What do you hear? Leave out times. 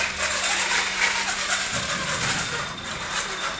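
Two-wheeled self-balancing robot's drive motors and gears whirring and rattling, with clicks and knocks, as it balances and rolls on a tiled floor.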